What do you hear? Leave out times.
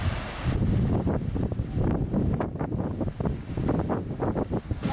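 Wind buffeting the camera microphone over the rushing of a rocky river.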